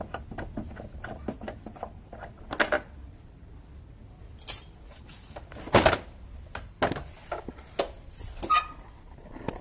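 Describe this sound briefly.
Small metal clicks and clinks as a bolt and metal fittings are handled and worked loose from a motorcycle's plastic body panel.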